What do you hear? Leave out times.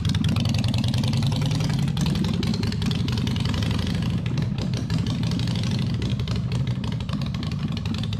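Harley-Davidson Forty-Eight Sportster's air-cooled V-twin running loud through unbaffled straight drag pipes, idling and revved several times, in its first run after a cold start.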